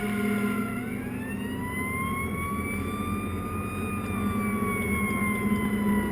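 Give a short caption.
Fire engine's siren heard from inside the cab over the steady drone of the engine.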